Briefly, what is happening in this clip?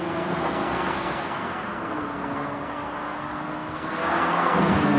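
Several Ferrari supercars accelerating hard as they pass one after another.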